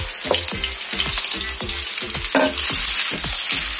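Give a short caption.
Minced chicken sizzling in hot oil in a non-stick frying pan as a wooden spatula stirs and breaks it up, scraping and knocking against the pan a few times.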